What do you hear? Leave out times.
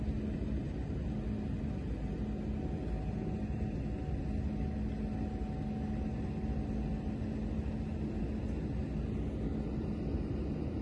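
Airliner cabin noise during the climb after takeoff: the engines and rushing air make a steady rumble, with a steady low hum running through it.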